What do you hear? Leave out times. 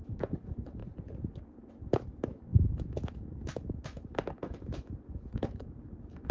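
A scalpel blade scraping and shaving the plastic collar of an action figure: irregular sharp clicks and scratches, with a few dull thumps from handling the figure.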